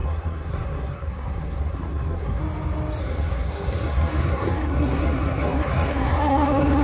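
BNSF diesel-electric locomotive hauling passenger cars as it approaches along the track. Its engine rumble and running noise grow steadily louder, with a steady hum that slowly drops a little in pitch.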